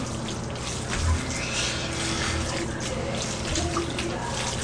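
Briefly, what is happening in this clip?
Wet chewing and slurping of jjajangmyeon noodles.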